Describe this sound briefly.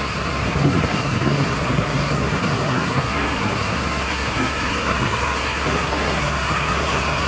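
John Deere 7800 tractor's 7.6 L six-cylinder diesel engine running at a steady idle.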